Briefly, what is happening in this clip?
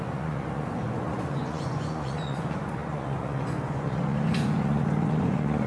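Bald eagle calling.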